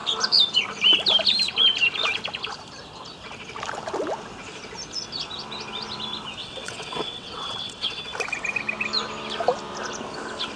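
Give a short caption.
Songbirds chirping and singing, several overlapping calls and trills.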